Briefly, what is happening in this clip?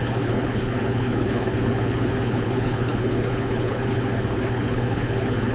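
Steady mechanical hum, holding a few even low tones, with no change.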